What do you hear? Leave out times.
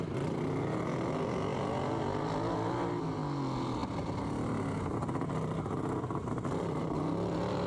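Racing lawnmower's engine running hard, heard from onboard.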